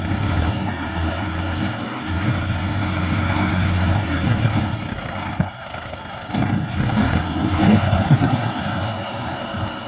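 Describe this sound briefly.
Massey Ferguson 240 tractor's three-cylinder diesel engine working hard while pulling a loaded trolley through sand, its revs rising and falling several times and black smoke puffing from the exhaust.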